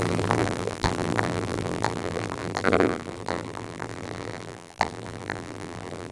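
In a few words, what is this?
computer mouse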